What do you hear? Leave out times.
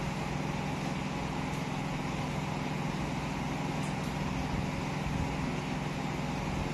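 A steady mechanical hum with an even hiss underneath, unchanging throughout.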